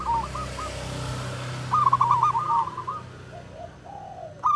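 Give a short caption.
Zebra doves cooing.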